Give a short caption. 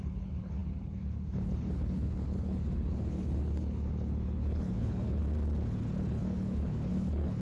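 A car engine running nearby at a steady speed.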